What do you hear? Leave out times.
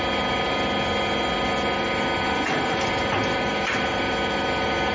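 The hydraulic power unit of a wiper-rag baler runs with a steady hum.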